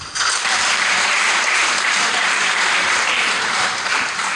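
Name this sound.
applause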